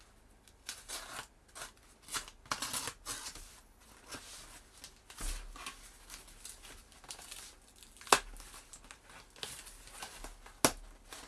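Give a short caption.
Packing tape being picked at, peeled and torn off a cardboard shipping box, with scratchy rustling of tape and cardboard and a few sharp knocks as the box is handled.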